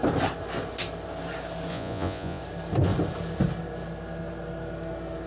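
Galley cupboard doors knocking and clicking a few times as they are opened and shut. A sharp click comes about a second in, and the loudest, dull thump about three seconds in.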